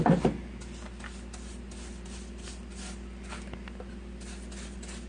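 A short burst of voice right at the start, then faint, repeated swishes of a paintbrush working wet stain over a wooden star.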